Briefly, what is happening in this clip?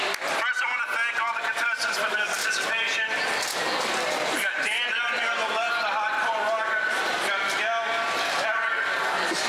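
A man's voice amplified through a handheld megaphone, over the chatter of a crowd.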